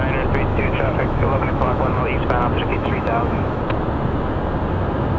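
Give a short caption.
Cockpit noise of a Cessna Citation 501 business jet descending: a steady rush of airflow and turbofan engines.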